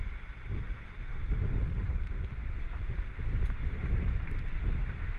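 Strong, gusty storm wind buffeting the camera's microphone near a tornado: a deep, uneven rush of noise, with a few faint ticks.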